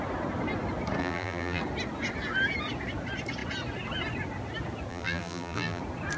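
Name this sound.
seabird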